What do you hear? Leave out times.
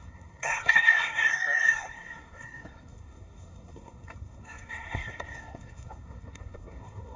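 Gamefowl roosters crowing several times in loud spells, with chickens clucking between the crows.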